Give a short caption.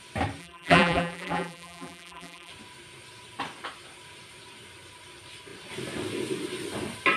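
Kitchen utensils clattering several times.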